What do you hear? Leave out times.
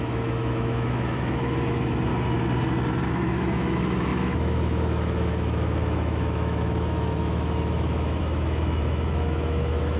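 Massey Ferguson 360 tractor's diesel engine running steadily under load, pulling a heavily loaded sugarcane trolley.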